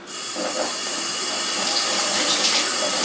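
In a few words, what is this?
water tap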